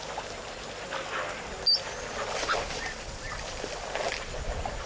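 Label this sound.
elephants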